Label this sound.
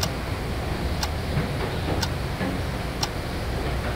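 alarm clock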